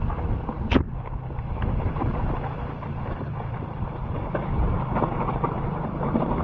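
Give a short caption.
Mountain bike rolling fast down a muddy dirt trail: wind rumble on the camera's microphone over the scrape and rattle of tyres and frame on the rough ground.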